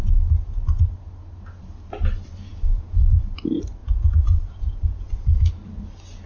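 Computer keyboard keys being typed: a string of irregular keystroke clicks with short pauses, as a password is entered.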